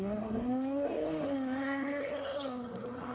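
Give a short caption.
Straight-piped Ferrari 458 Italia's V8 idling with a steady low note.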